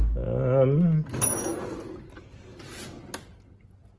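Steel tool chest drawers being worked: one shuts with a heavy thud at the start, then another slides on its runners with a brief metallic ring and a couple of light clicks.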